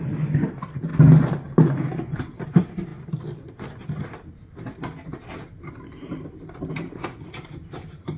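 Hands handling a plastic Mazda 6 xenon headlight housing: a sharp knock about a second in, a second one just after, then scattered light clicks and taps.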